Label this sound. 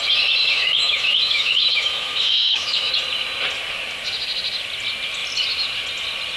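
songbird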